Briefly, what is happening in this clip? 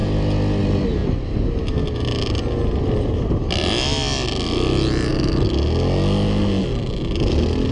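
A Yamaha Grizzly 700 quad's single-cylinder four-stroke engine runs under way, its revs rising and falling repeatedly as it is ridden over a sandy dune track.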